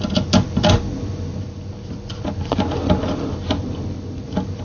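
Small screw being turned by hand with a screwdriver into a 3D-printed plastic drive case: faint, irregular clicks and ticks as the bit works in the screw head, the loudest click about a second in.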